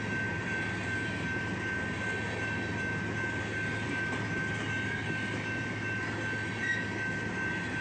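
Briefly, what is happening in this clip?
Coal hopper cars of a BNSF freight train rolling past a grade crossing: a steady rumble and clatter of wheels on rail, with a steady high-pitched tone throughout.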